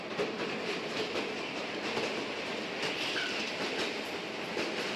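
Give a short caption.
Train running, with a steady rumble and wheels clicking over rail joints, heard from inside a carriage.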